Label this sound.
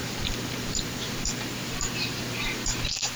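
computer mouse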